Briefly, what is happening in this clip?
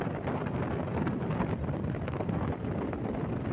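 Wind buffeting the microphone at the open window of a moving car, over a steady rush of tyre and road noise.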